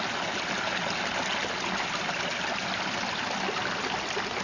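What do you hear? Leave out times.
Shallow stream trickling and splashing over rocks, a steady rush of running water.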